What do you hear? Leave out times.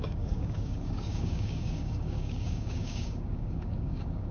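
Steady low hum of a car idling, heard from inside the cabin.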